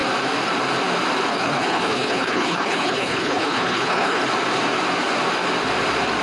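Three butane blowtorches burning together: a steady, loud rushing hiss of gas flames.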